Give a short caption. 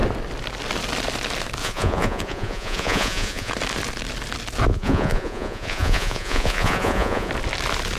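Blocks of glitter-flecked gym chalk being crushed and ground under a gloved hand.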